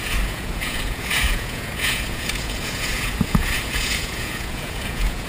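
Footsteps crunching through dry fallen leaves, faint, about two steps a second, with one brief knock a little past halfway.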